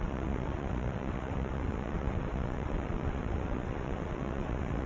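Steady rushing noise with no distinct knocks, tones or voices.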